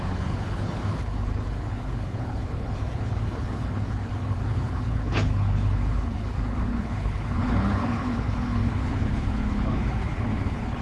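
A motor vehicle engine gives a steady low rumble, with a single sharp click about halfway through.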